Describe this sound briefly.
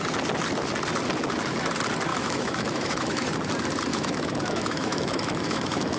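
A motor vehicle's engine running steadily while it travels, under a loud, even rushing noise.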